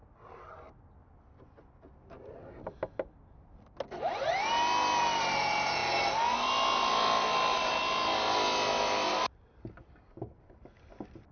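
Milwaukee cordless miter saw spinning up with a rising whine and cutting through a wooden board, its blade running steadily for about five seconds before stopping abruptly. Before the cut come light pencil scratches and a few clicks as the board is handled.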